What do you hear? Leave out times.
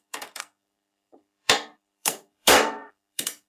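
Small neodymium magnetic balls clicking and snapping against each other as blocks of them are handled and pressed into place, sharp clicks in irregular clusters.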